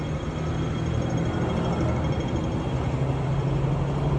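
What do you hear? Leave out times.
City street traffic noise with people talking nearby.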